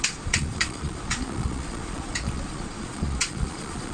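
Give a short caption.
Spoon clinking and scraping against a plate while scooping up fried rice.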